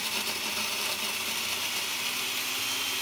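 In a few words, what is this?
blender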